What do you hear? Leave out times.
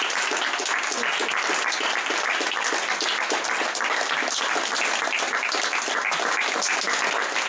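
A small audience applauding steadily.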